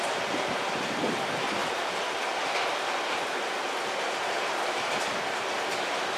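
JR Central 311 series electric train standing at the platform with its pantograph raised, its running equipment giving a steady whirring hiss.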